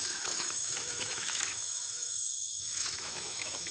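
A steady, high-pitched chorus of insects, crickets or similar, with some light rustling in dry leaf litter during the first half.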